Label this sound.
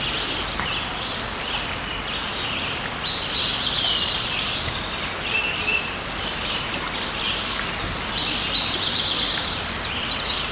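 birds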